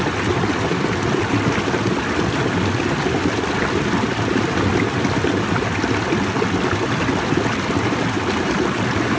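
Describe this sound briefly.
A small snowmelt-fed mountain brook running steadily over rocks and little cascades, a continuous rush and splash of water.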